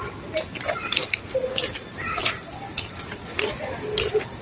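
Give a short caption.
Footsteps on a block-paved road.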